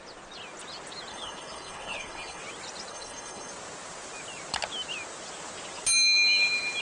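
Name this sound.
birds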